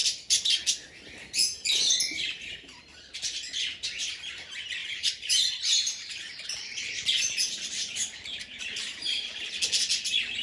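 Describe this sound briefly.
A flock of budgerigars chattering and warbling.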